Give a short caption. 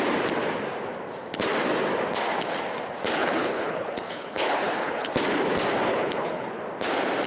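Lucky Fireworks FD2038 'All Mine' 100-shot 16 mm salute cake firing.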